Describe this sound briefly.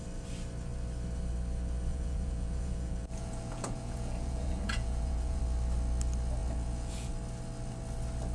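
Steady low hum of workbench equipment, with a few light clicks and taps as a component and tools are handled while soldering a part onto a circuit board.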